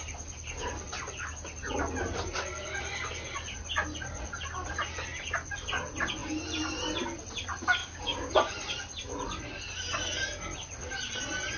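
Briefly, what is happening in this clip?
A flock of broiler chickens clucking and peeping, with many short calls overlapping throughout.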